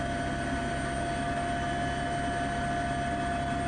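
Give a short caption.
Helicopter heard from on board: a steady drone of engine and rotor noise with a constant high-pitched turbine whine.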